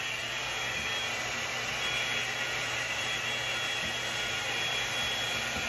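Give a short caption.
Revlon One-Step hot-air brush running steadily as it is drawn through hair: a constant rush of blown air with a thin high whine running through it.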